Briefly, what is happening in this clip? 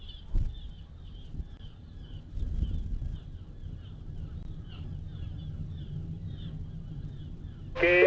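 Marine VHF radio traffic.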